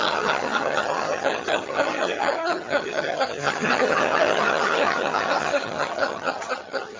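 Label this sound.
crowd laughter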